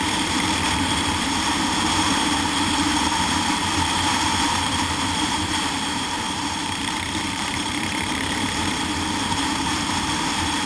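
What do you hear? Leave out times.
Motorcycle engine running steadily at cruising speed, heard from the rider's seat, with wind rush over the bike. The engine keeps an even note throughout, with no revving or gear changes.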